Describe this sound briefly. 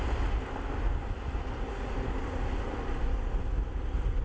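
Heavy earthmoving machinery working: a large diesel engine runs steadily with a deep rumble.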